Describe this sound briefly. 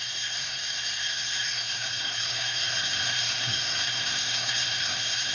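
PM25-MV benchtop mill's 1 kW spindle motor running steadily, a constant hum with a high whine.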